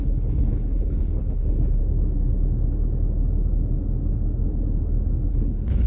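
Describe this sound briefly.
Steady low engine rumble of a pickup truck, heard from inside its cab.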